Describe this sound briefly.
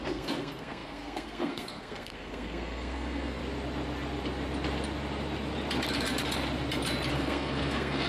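Swamp buggy's engine running, with metal rattles and knocks from the open caged vehicle body.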